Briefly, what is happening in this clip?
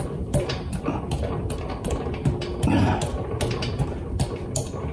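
Small, irregular metallic clicks and ticks as locking pliers clamped on a seized, heat-soaked cylinder-head stud are worked back and forth to break it loose.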